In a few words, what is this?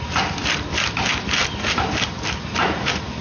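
spoon scraping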